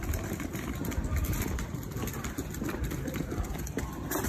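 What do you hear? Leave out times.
Pram and kick-scooter wheels rolling over brick paving: a steady low rumble with scattered small clicks and rattles.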